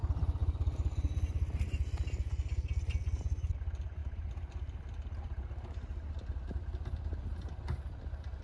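Tractor engine idling steadily, a low even running sound, while it stands ready to pull out a stuck vehicle.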